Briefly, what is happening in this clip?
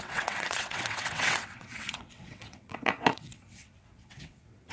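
Thin plastic bag crinkling and rustling in irregular bursts as it is handled and opened to unwrap a small item.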